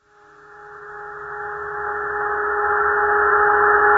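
A cappella vocal drone fading in from silence about a second in and swelling gradually: a steady held low tone with a higher one above it and a soft airy hiss.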